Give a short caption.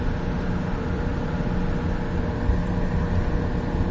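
Light rail train running: a steady rumble of wheels on the rails under a constant electric hum.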